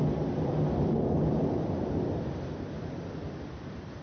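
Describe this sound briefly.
Steady rain.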